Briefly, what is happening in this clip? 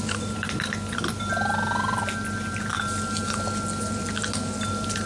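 Raccoons crunching and chewing dry pet kibble, a scatter of small crisp cracks throughout.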